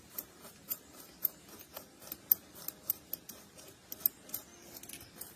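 Irregular sharp metallic clicks and ticks from a hand tool turning the screws that fasten a chainsaw's finned aluminium cylinder to the crankcase, the tool reaching down through the cooling fins.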